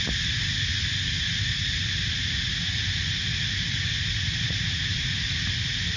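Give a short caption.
Steady, unbroken high-pitched drone of a forest insect chorus, over a low rumble of wind or handling noise on the microphone, with a few faint clicks.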